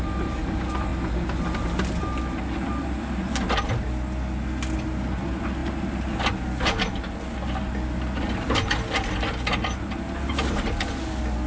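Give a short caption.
Hydraulic excavator's diesel engine running under load, heard from inside the cab, with the hydraulic pitch shifting as the arm works.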